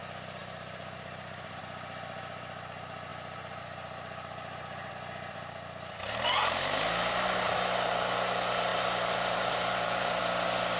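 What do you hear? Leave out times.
Portable band sawmill engine idling.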